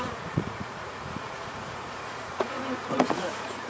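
Honeybees buzzing steadily around an opened hive. Near the end there are a couple of sharp knocks as the hive's cover is set in place and worked with a hive tool.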